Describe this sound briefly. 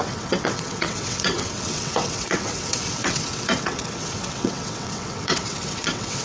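Metal spoon scraping and tapping against a nonstick frying pan while stirring chopped onions, over a steady sizzle of the onions frying.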